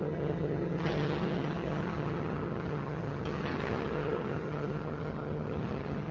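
Ice hockey play in an indoor arena: a steady rink hum under skates and sticks on the ice, with a sudden sharp noise from the play about a second in and another brief sharp one about three and a half seconds in.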